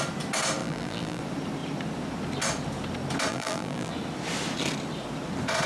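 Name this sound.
screwdriver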